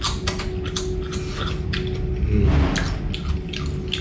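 A person chewing crunchy fried mealworms, close to the microphone: a run of short crisp crunches, about two or three a second.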